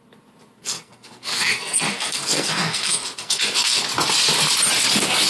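A pug and a Boston terrier playing at close range: dog noises and scuffling. It starts about a second in and stays busy and uneven.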